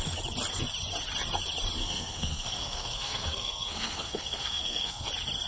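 Footsteps and rustling as someone walks through tall, dry grass and brushes it aside, over a steady high chorus of night insects.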